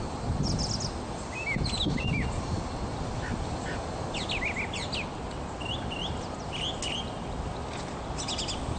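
Birds chirping, with short high calls scattered throughout over a steady background noise. A few low thumps come about one and a half seconds in.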